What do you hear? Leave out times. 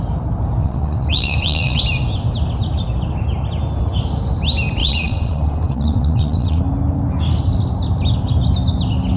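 Several songbirds singing and chirping in a morning chorus.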